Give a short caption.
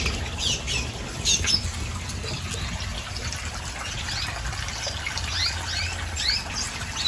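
Small aviary birds, canaries and finches, chirping in many short, quick calls over the steady trickle of water running down a small rock waterfall into a pond.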